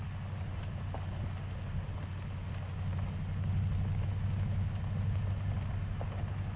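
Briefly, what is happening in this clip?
Toyota Tundra TRD Pro driving slowly on a gravel road, heard from outside the truck: a steady low engine hum with the tyres crackling over loose gravel.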